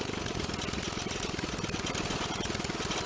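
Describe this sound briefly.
Coleman CT200U mini bike's 196cc single-cylinder four-stroke engine running while the bike is ridden, the note rising and falling with the throttle.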